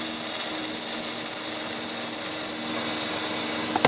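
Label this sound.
arc welder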